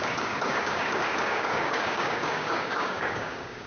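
A congregation applauding in a church right after the closing hymn, a dense patter of many hands clapping that dies away over the few seconds.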